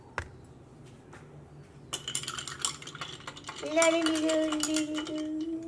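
A long metal spoon stirring ice in a tall glass of iced coffee: rapid clinks and rattles of spoon and ice against the glass, starting about one and a half seconds in. A steady low hum joins about three and a half seconds in.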